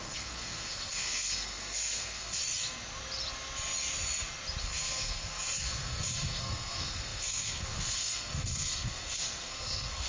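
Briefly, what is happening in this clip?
Tool work heard off camera.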